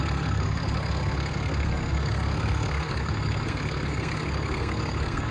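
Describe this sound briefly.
Cummins 6.7-litre turbo-diesel inline-six idling steadily under the raised hood.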